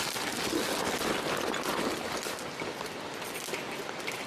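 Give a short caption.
Lump charcoal burning in a metal fire bowl, crackling with many small sharp pops and snaps over a steady hiss.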